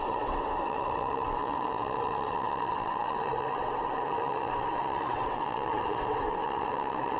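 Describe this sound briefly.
1/16-scale Heng Long T-90 RC tank driving, heard from on its own hull: a steady whine from its electric drive motors and gearbox over the rattle of its tracks.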